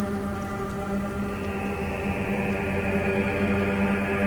If we dont sing along, we wont get caught...
(2 nice guys downstairs, Dusan) in spontaneous sing session